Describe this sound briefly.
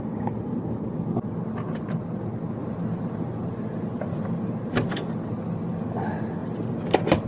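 Scattered sharp clicks and knocks of metal parts as the dishwasher's door hinge and support linkage is worked loose and unhooked by hand, over a steady low noise.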